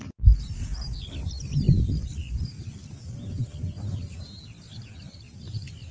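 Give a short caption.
Skylarks singing: a continuous faint twittering of many quick high chirps, over a low rumble of wind on the microphone.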